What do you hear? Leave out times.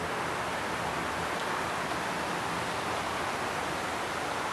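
Steady rushing of water from a garden cascade and fountains: an even, unbroken hiss that holds the same level throughout.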